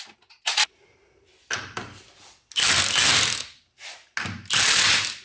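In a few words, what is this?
impact wrench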